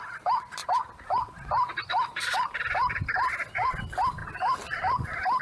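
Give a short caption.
White-breasted waterhen calling.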